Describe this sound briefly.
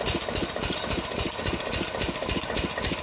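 Single-cylinder stationary engine with twin flywheels running steadily, belt-driving a well water pump.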